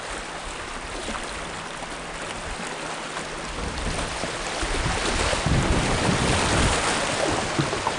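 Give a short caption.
Moving river water around a kayak.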